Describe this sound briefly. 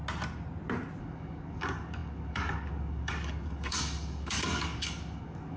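Black ABS plastic foldable laptop stand being tilted and folded by hand: a long run of sharp, irregular plastic clicks and knocks from its hinged plate and angle notches. Behind it is a steady low hum.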